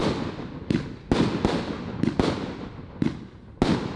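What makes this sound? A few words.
fireworks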